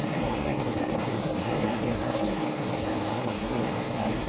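Steady rumble and hiss of a car driving along the road: engine, tyre and wind noise, unbroken throughout.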